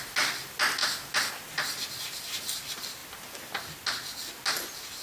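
Chalk writing on a blackboard: a string of sharp taps and short scratches as letters are stroked on, about two a second at first, a quieter stretch in the middle, then more taps near the end.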